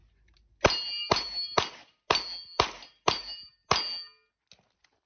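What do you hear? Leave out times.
Competition pistol fire.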